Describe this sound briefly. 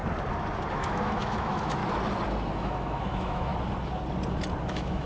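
A road vehicle passing.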